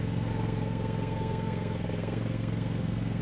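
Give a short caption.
Mach Pro MP15 mini excavator's engine running steadily while the new hydraulic thumb is worked.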